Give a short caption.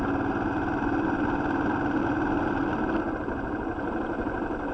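Motorcycle engine running steadily.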